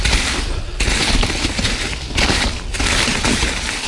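2019 Santa Cruz Hightower LT mountain bike pedalled hard over a rough, leaf-covered trail: a dense, rapid clatter of knocks and rattles from tyres, chain and frame over a steady low rumble.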